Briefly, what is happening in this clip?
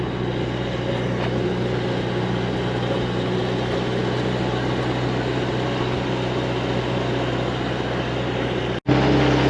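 Steady engine and road noise of a Mitsubishi Pajero off-roader heard from inside its cabin while driving.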